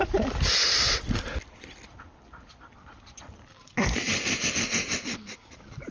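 Dog panting close by: a run of quick, noisy breaths lasting a second or two, starting a little past halfway.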